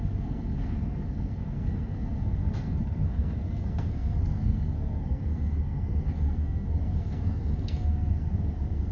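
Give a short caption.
Light-rail tram running, heard from inside the passenger car: a steady low rumble of wheels on the track with scattered clicks and rattles.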